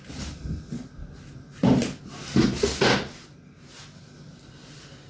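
A few sharp knocks and clunks of objects being handled, about one and a half seconds in and again a little before and at two and a half seconds in, the last the loudest.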